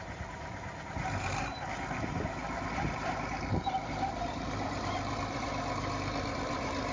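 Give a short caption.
Vintage crawler bulldozer's diesel engine running steadily as the machine works, pushing soil with its blade.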